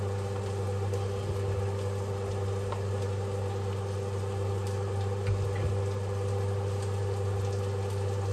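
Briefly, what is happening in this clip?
A steady low mechanical hum from a running kitchen appliance.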